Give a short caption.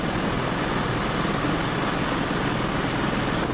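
Helicopter engine and rotor running in flight, heard from inside the cabin: a steady, loud drone with a thin high whine.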